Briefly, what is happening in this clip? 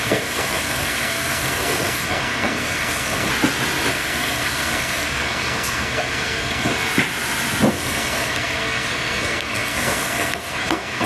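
Hands handling and pressing leather and rubber patch pieces onto a worn boot insole: soft scuffs and small taps over a steady hiss.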